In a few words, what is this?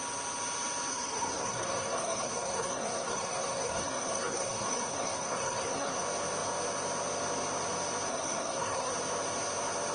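milling machine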